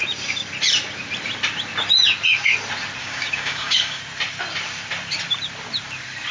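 Newly hatched chicks peeping in scattered short, high chirps, a few of them falling in pitch.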